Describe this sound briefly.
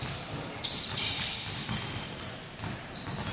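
Many basketballs dribbled at once on an indoor court, a dense, continuous patter of overlapping bounces echoing in a large gym, with short high squeaks scattered through it.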